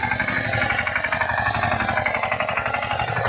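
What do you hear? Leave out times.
Two-wheel walking tractor engine running steadily with a fast, even pulse while it pulls a disc plough through the soil.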